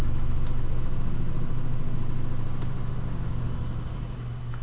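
A loud low rumble with a steady hum, swelling and then fading away about four seconds in.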